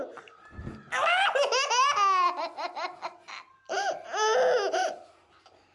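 A toddler laughing in several high-pitched bursts, the longest a run of quick pulsed laughs about one and a half seconds in, then shorter laughs.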